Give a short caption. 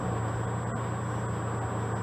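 1969 Corvette C3 Stingray V8 engine on the road, heard from inside the car over tyre and wind noise. The engine note steps up and down as the car slows and accelerates through bends.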